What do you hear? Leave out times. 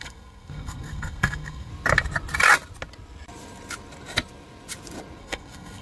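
Rusty sheet-metal parts of a vintage Eveready torch lantern being handled and turned over: soft rattling and scraping, broken by a few sharp metallic clicks and knocks.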